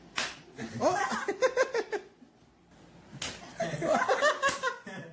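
Two sharp hand slaps, about three seconds apart, as one player slaps the other's outstretched hands; each slap is followed by a burst of laughter.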